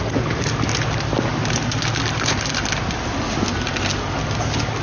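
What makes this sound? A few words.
water pouring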